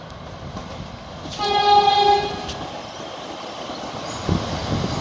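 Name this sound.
train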